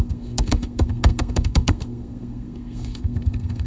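Typing on a computer keyboard: a quick run of key clicks that thins out about two seconds in and picks up again near the end.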